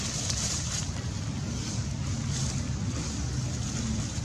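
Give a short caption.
Steady outdoor background noise: a low rumble with a high hiss over it, even in level throughout.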